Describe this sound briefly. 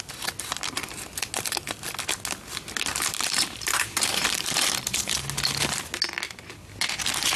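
Clear plastic bag crinkling and crackling in irregular bursts as it is handled and pulled at by hand.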